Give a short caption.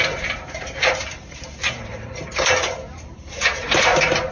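Aluminium extension ladder clanking under a person's feet as she climbs down the rungs.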